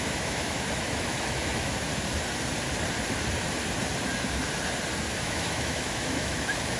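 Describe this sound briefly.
Steady, even rushing noise with no distinct events and no animal calls.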